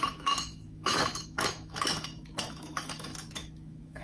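Makeup brushes clicking and knocking against each other and their holders as they are picked out by hand, in a string of irregular light clicks about two a second.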